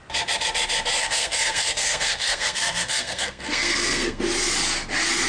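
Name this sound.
hand plane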